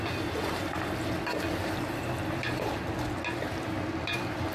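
Wooden spatula stirring chopped potatoes, aubergine and green peas in a steel pot over a low, steady sizzle, with about six sharp knocks as the spatula strikes the pot's side.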